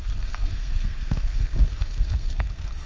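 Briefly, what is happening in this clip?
Wind buffeting the microphone as a steady low rumble.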